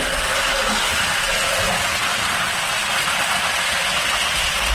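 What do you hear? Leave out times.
Road noise inside a moving truck's cab.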